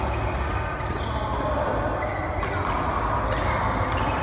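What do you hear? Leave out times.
Badminton doubles rally on an indoor court.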